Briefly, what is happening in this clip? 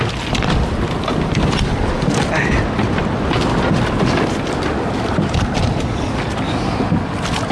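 Choppy sea splashing and slapping against a small wooden outrigger boat, with irregular knocks against the hull and wind buffeting the microphone.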